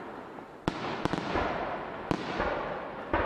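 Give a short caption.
Starmine fireworks barrage.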